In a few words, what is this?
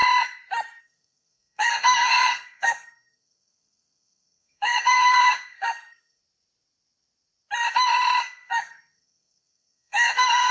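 junglefowl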